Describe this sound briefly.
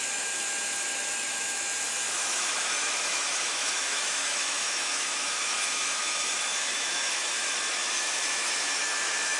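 Steady hiss of air and equipment noise in a C-17 cockpit on the ground, with a few faint high-pitched whining tones.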